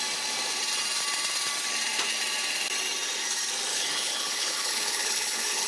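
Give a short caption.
Band saw running steadily and cutting a curve through a thick wooden board, the blade hissing through the wood over the steady whine of the machine.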